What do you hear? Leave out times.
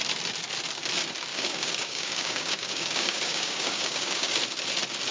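Heavy rain pelting a car, heard from inside the cabin: a steady, dense hiss of countless small impacts that holds unbroken throughout.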